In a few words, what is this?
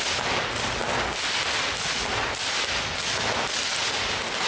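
whip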